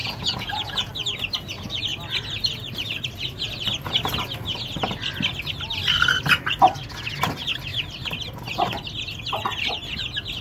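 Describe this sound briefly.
Many young chicks peeping at once, a continuous chorus of quick, high peeps with occasional lower, louder calls mixed in.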